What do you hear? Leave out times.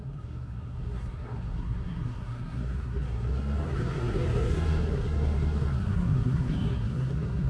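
A motor vehicle passing on the street.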